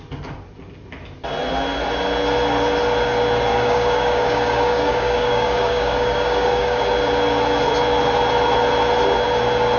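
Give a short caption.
A few irregular clicks and knocks.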